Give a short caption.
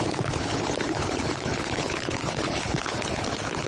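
Heavy monsoon rain pouring down over a rushing flood torrent: a steady hiss of water dotted with many sharp drop hits close by.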